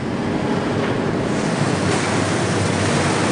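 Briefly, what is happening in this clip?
Wind and sea rushing on the deck of a scallop trawler at sea.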